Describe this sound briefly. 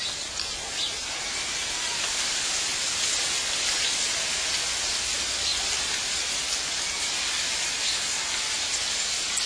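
Outdoor nature ambience: a steady, even hiss with a few short, high bird chirps scattered through it.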